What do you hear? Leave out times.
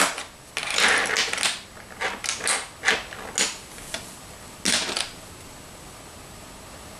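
Plastic LEGO bricks clicking and clattering as they are sorted through in a loose pile and pressed onto the model, in scattered bursts of sharp clicks with quiet pauses between.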